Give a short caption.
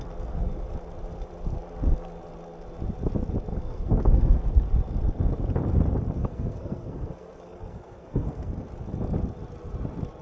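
Wind buffeting the microphone of a camera on a moving bicycle, swelling and dropping in gusts, over a faint steady hum.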